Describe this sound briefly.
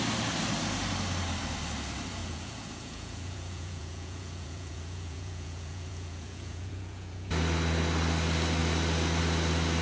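Small gasoline engine of a portable water pump running steadily with a low drone.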